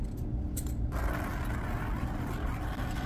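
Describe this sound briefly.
Metal clicks and clinks as a pinch-off tool is worked onto a copper refrigerant suction line, over a steady low hum.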